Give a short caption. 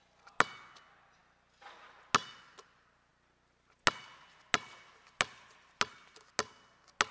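A basketball bouncing on a hardwood gym floor, echoing in the hall.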